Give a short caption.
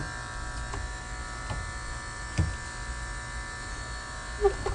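Steady machinery hum in a boat's engine room.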